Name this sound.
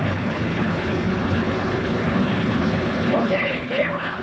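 tractor engine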